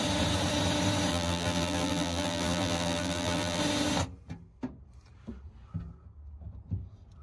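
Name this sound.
cordless drill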